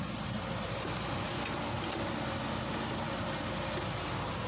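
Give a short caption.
Caterpillar 312B hydraulic excavator's diesel engine running steadily as it swings and dumps soil into a dump truck.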